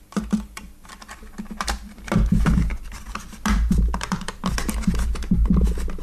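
Small plastic clicks and rubbing as a DJI Mavic Mini's plastic cover is pressed down and snapped onto the drone's body by its tiny clips. There is a sharper click about three and a half seconds in and another near the end.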